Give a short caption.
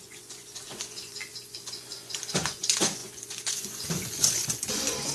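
Kittens moving about on a wood floor: scattered light taps and knocks.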